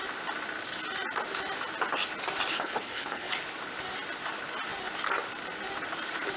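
Small parchment-craft scissors snipping through perforated parchment paper: faint, irregular clicks, the sharpest about four and a half seconds in.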